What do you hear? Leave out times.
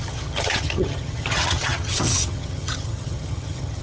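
A plastic tissue packet crinkling and rustling in short, scattered bursts as it is handled, opened and a tissue pulled out, with a few small clicks.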